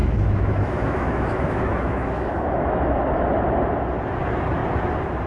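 Steady rushing and rumbling cabin noise inside a Boeing 737 MAX 9 airliner, with a low hum that drops away about a second in.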